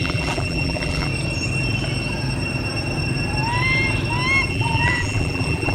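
Baby macaque giving three short, faint rising-and-falling coos about three and a half seconds in, the crying whimper of an infant monkey. A steady high-pitched insect drone runs underneath.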